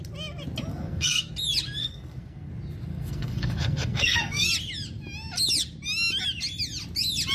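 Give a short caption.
Parrots calling.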